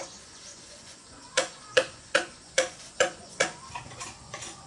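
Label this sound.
bamboo strips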